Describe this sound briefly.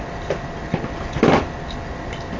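Fried chicken being handled and pulled apart by hand at the table: a few short crackles and clicks.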